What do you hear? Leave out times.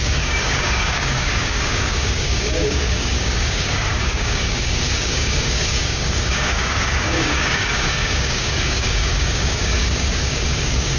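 Steady hiss over a low rumble, the running background noise of a workshop.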